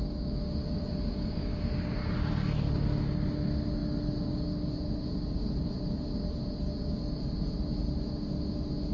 桃20鄉道, Longtan Dist., Taoyuan City - factory noise and Cicadas
Technology factory noise, Cicadas, Traffic sound
Longtan District, 桃20鄉道5-2